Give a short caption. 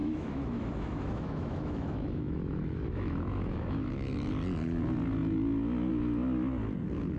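Onboard sound of a Kawasaki dirt bike's engine on a dirt trail, its pitch rising and falling again and again as the throttle is worked, over a steady rush of wind on the microphone.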